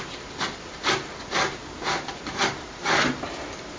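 Gloved hand scrubbing an old wooden ceiling beam with a pad and an acid cleaning mix, in rhythmic back-and-forth strokes about two a second.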